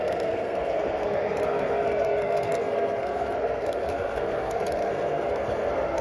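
Three-rail O gauge model passenger cars rolling past on tubular track: a steady metallic rumble and whir of the wheels on the rails, with irregular light clicks and rattles.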